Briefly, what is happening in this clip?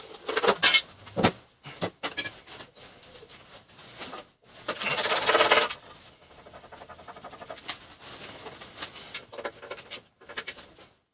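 Hands and tools working on a cast-iron Kohler engine on an engine stand: irregular clinks and knocks of metal parts, with several stretches of rustling and scraping.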